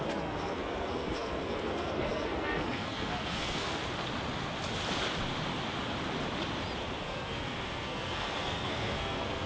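Steady wash of sea surf breaking on a rocky shore, with wind on the microphone.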